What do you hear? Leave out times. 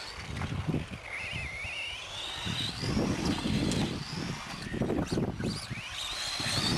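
Radio-controlled buggies' electric motors racing.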